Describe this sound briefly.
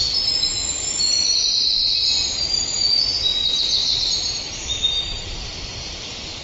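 Woodland songbirds singing: quick, high-pitched chirps and trills in clusters with short lulls between, over a faint low rumble.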